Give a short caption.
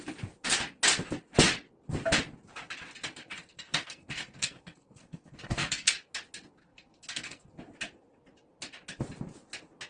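Irregular clinks, clatters and knocks of the fire pit table's steel panels, legs and screws being handled and fitted by hand during assembly, in clusters with short pauses between.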